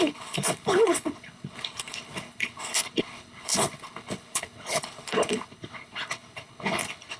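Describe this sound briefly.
Close-up eating sounds: chewing and smacking, with short sharp clicks of a metal spoon and chopsticks against a small stainless steel bowl. A faint steady hum runs underneath.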